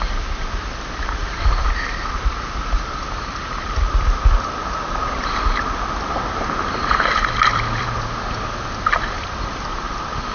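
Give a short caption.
A hooked bass splashing and thrashing at the water's surface as it is reeled to the bank, with several short splashes standing out. Low rumbling bumps on the microphone run under it.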